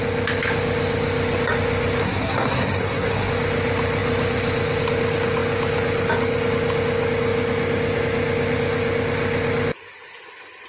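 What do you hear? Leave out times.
Chopped onions sizzling as they fry in oil in a steel pot.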